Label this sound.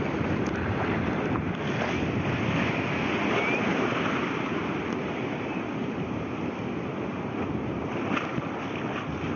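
ocean surf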